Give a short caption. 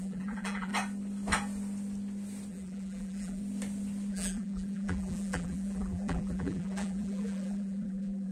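Scattered light knocks and clicks of hands working a thin sheet of dough on a wooden table, a few of them in short clusters, over a steady low hum.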